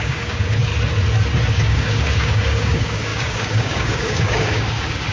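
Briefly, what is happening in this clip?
Inside a car driving in heavy rain: the engine's steady low hum under an even hiss of rain and tyres on the wet road.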